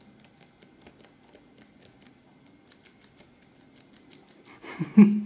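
Small metal number wheels of a four-wheel combination padlock clicking through their detents as they are turned digit by digit, a quick run of small irregular clicks. A short hum of a man's voice near the end.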